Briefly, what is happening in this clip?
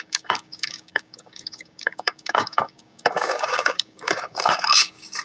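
Longines A-9 military pocket watch ticking with a rapid, even beat.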